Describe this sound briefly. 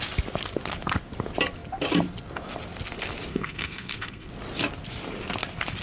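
Clear plastic gloves crinkling while the hands peel the shell off a large red shrimp, giving scattered soft crackles and clicks of shell cracking and pulling away.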